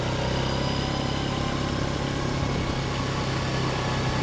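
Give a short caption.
ATV engine running steadily at low speed, its pitch drifting up and down with the throttle.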